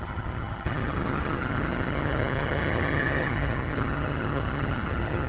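Honda CRF250L's single-cylinder engine riding in traffic, with wind and road noise on the camera microphone. It gets louder about half a second in as the bike pulls away, then runs steadily.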